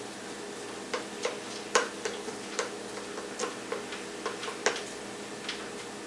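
Light, irregular clicks and taps of a wooden stick and string working in a small plastic cup of white paint, about ten of them over a few seconds, over a faint steady hum.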